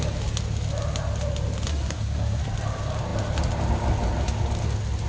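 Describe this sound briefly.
Wood fire crackling under catfish grilling on a wire rack, with scattered sharp pops, over a steady low background hum.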